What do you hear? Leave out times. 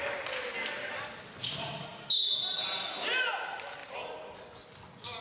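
Basketball game in a gym: the ball bouncing and hitting the floor, sneakers squeaking on the hardwood and players' voices calling out, all echoing in the hall.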